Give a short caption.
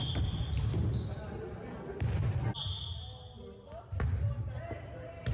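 Indoor volleyball play in a large gym: repeated sharp smacks of the ball being hit and striking the hardwood floor, with short high squeaks of shoes on the court and players calling out now and then.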